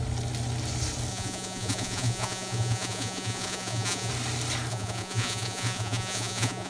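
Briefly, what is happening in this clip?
Grated carrot and milk-powder mixture sizzling in a wok on low heat, roasting for carrot barfi, while a silicone spatula stirs and scrapes it round the pan with several louder scraping strokes. A steady low hum runs underneath.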